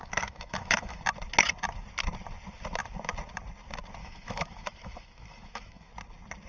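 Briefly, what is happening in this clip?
Dry grass stems swishing and scraping against a camera strapped to a running dog, with rapid irregular clicks and knocks from its footfalls and the jostling mount.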